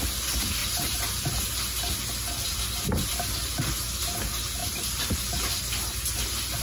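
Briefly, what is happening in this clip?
Kitchen food-prep sounds.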